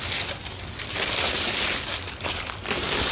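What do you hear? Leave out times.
Garden rake scraping and dragging dry leaves and twigs across the ground in repeated strokes, with a crunch at each pull.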